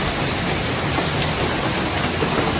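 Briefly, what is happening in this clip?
Hailstones falling hard onto pavement, plants and hail-covered ground: a loud, steady hiss packed with fine ticks of pellets striking.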